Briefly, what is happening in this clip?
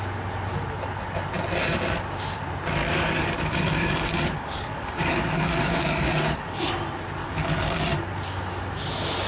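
Keen No. 3 edge beveler shaving the edge of a vegetable-tanned leather belt strap: a series of short, irregular scraping strokes as the blade pares a thin curl off the edge.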